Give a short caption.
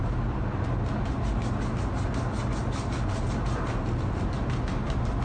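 Paintbrush worked back and forth over a canvas, spreading watered-down acrylic paint: a quick, continuous run of brush strokes, with a couple of short pauses.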